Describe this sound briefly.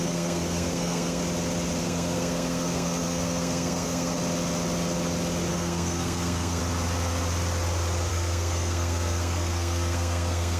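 Single-engine light aircraft's piston engine and propeller droning steadily, heard inside the cockpit in flight: a loud, deep, unbroken hum with a few steady tones and cabin hiss above it.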